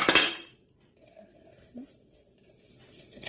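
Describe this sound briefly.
A spoon and a silicone spatula scraping and knocking coarsely chopped almonds out of a plastic food-chopper bowl into a ceramic bowl. A couple of knocks come first.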